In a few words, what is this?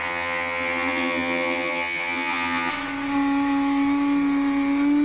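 rotary tool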